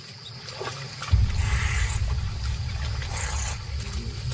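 Lions and a honey badger cub fighting in dry grass: a rough, low growling rumble that starts suddenly about a second in and keeps going.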